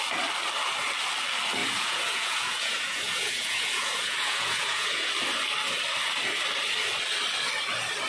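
Chopped onions, ginger-garlic paste, green chillies and curry leaves sizzling steadily in hot oil in a pan while being stirred with a wooden spatula.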